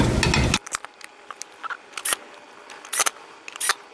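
Light clicks and clacks of the aluminium illuminator housing being closed up and handled: a quick cluster at the start, then a few single clicks spaced about a second apart.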